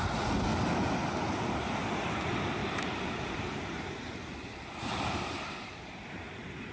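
Waves breaking and washing up a stony beach. One wash swells in just after the start and eases off over a few seconds, and a second, shorter one comes about five seconds in.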